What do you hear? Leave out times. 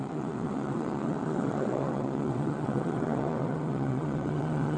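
GWR Intercity Express Train passing beneath a bridge, running on its underfloor diesel engines.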